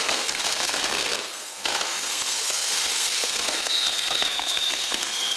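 Castillo fireworks burning with a dense, continuous crackle, easing briefly about a second in. From about halfway, a single high whistle slowly falls in pitch over the crackle.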